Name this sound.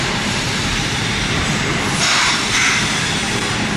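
machinery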